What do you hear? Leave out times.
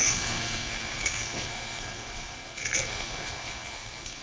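Doberman gnawing a hard chew bone: scattered clicks and scrapes of teeth on the bone.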